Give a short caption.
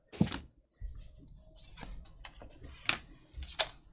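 Hockey trading cards being handled and a foil card pack being opened by hand: scattered sharp clicks of card stock, with short bursts of crinkling and tearing from the foil wrapper.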